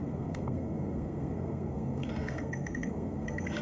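Nest Learning Thermostat clicking softly as its ring is pressed and then turned to change the set temperature: one click, then two quick runs of about five ticks each.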